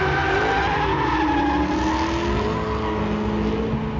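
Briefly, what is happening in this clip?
Cars driven hard around a track, engines revving up and down with tyres squealing as they slide.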